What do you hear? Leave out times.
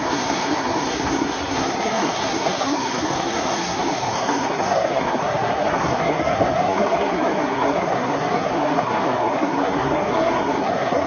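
MTR M-Train, a Metro-Cammell electric multiple unit, running through a tunnel, heard from inside the car by the door: a steady, loud roar of wheels on rail with a low hum.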